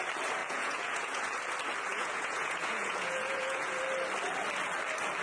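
Audience applauding steadily, a dense unbroken clapping with a few voices calling out among it.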